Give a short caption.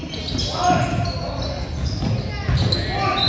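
Basketball game sounds in a large gym: a ball dribbling on the hardwood floor among indistinct calls and shouts from players and spectators.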